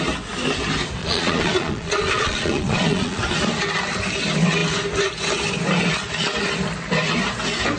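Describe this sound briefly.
Long wooden paddle stirring a large aluminium cooking pot of liquid over a wood fire: continuous sloshing with irregular scrapes and knocks of the paddle against the pot.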